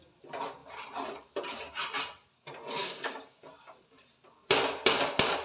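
A metal ladle scraping and stirring in a large metal pot, a soft rasping scrape about once a second. Near the end come several louder, sharp clanks of metal on metal.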